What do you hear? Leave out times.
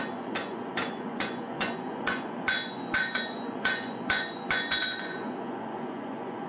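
Hand hammer striking a red-hot katana blade on a steel anvil, forging the bevel.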